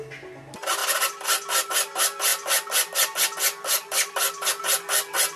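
Needle file rasping back and forth across the edge of a small sterling silver pendant, about four quick, even strokes a second, starting a little over half a second in and stopping near the end. The pendant's sides are being filed to match the width of the square stones to be channel-set.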